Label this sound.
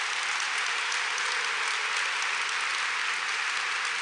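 crowd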